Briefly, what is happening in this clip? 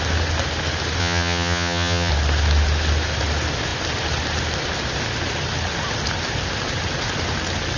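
Steady rain falling through tree leaves onto wet ground and a puddle, with scattered individual drops ticking.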